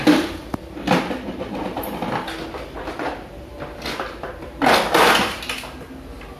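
Large plastic toy dump truck knocking and scraping on a tiled floor, with a few sharp knocks early and a louder clatter about five seconds in as it tips onto its side and small plastic toys spill out.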